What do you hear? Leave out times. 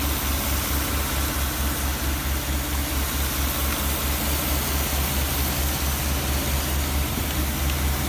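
An engine running steadily with a low, fast, even throb. It is most likely the hydraulic power pack driving a Darda hydraulic rock splitter that is wedged in a drilled hole, forcing a slate block apart.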